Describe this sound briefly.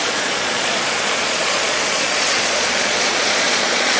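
Steady hiss of rain falling on wet pavement.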